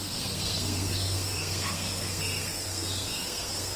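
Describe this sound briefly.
Forest ambience: a steady high-pitched insect chorus drones throughout, with scattered short bird chirps and a low steady hum underneath.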